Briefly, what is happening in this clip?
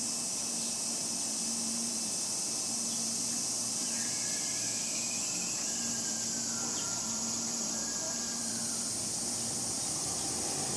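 Chikuho Electric Railway 2000-series tram departing.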